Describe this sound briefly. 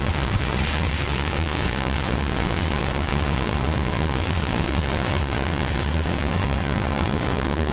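Loaded crude oil tank cars of a long freight train rolling past: a steady rumble of steel wheels on the rails.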